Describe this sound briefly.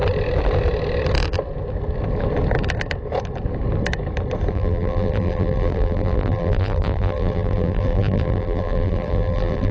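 Wind rushing over the action-camera microphone and bicycle tyres rolling during a ride: a loud, steady rush with a constant hum.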